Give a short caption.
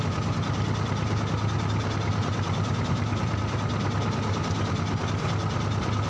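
Wooden fishing boat's engine running steadily: a constant low hum with a thin high whine over it.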